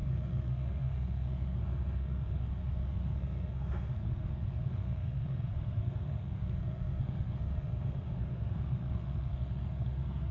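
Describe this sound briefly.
Steady low rumble.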